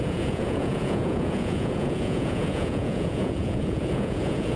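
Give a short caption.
Snowmobile engine running at speed, with the rush of track and wind.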